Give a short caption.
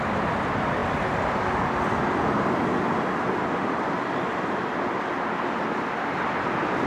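MLW diesel-electric locomotive approaching slowly at the head of a freight train, its engine a faint low drone under a steady rush of road traffic noise.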